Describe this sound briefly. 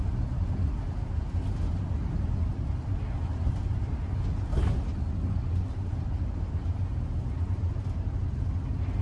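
Inside a moving Mercedes-Benz O814 / Plaxton Beaver 2 minibus: steady diesel engine drone and road rumble, with a few sharp knocks and rattles.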